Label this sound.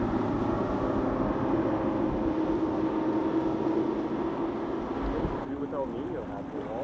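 boat engine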